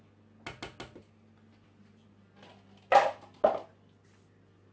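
Kitchen handling sounds around a stand mixer: a quick run of four light taps about a second in, then two louder knocks about three seconds in, as a plastic mixing bowl is emptied into the steel mixer bowl and put aside.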